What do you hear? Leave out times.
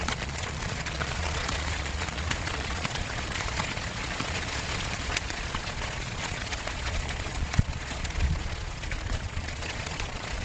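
Steady rain falling, with many single drops ticking close by over a low rumble.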